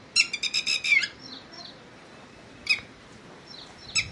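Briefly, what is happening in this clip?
Red-wattled lapwings calling: many short, high chirps come one after another.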